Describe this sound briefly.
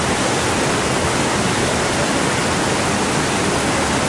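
A rocky stream rushing steadily, an even rush of water with no change in level.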